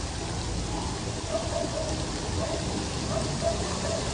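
Steady noise of rain and floodwater washing through a flooded street.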